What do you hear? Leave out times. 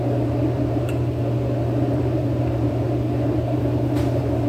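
A fan running with a steady low hum, unchanging throughout.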